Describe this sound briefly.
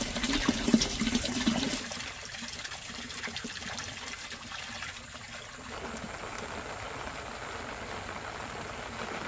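Water running and trickling from a black plastic water hose as it is joined to pipe fittings, splashing onto wet ground.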